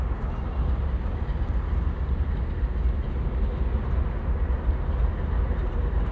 Alyth - Bonnybrook - Manchester, Calgary, AB, Canada - Train Tracks